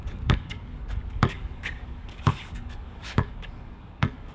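A basketball being dribbled on an outdoor court, five bounces at a steady pace of about one a second.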